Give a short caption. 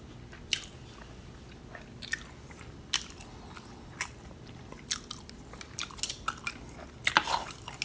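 Close-miked eating sounds: biting and chewing, with irregular sharp clicks and scrapes of a wooden spoon in a wooden bowl of mixed rice.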